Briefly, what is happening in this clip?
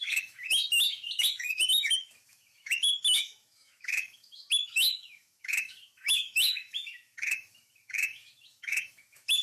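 Kutilang emas bulbuls calling in a busy, noisy chorus: a rapid run of short, bright, downward-sweeping chirps, one after another with only brief pauses. It is a bird-lure recording meant to draw wild kutilang emas in.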